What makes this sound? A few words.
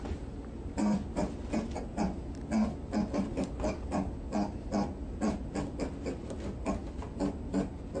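pig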